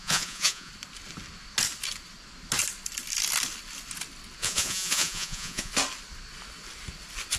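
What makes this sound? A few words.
machete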